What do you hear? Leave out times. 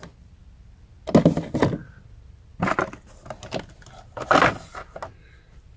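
Handling noise from plastic blister-carded and loose die-cast toy cars being moved by hand: a few short rustles and clicks.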